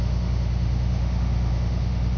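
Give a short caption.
Truck engine's steady low drone and tyre and road noise, heard from inside the cab while cruising at a constant highway speed.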